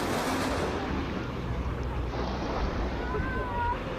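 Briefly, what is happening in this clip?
Small Black Sea waves washing onto a sandy beach.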